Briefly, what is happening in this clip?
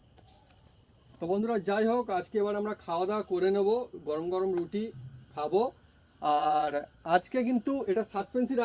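Night crickets chirring steadily in a high, thin band.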